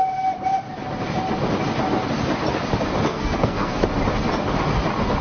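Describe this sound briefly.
Steady running noise and wheel clatter of a train behind a Bagnall saddle tank steam locomotive.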